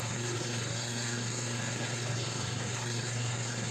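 A motor runs steadily with a low, even hum, under the hiss of a water spray being played over garden plants and lawn.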